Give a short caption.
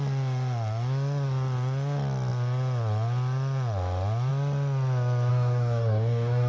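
Gas chainsaw running and cutting through a stump's roots down in the dirt, its engine speed rising and dipping again and again as it bogs in the cuts.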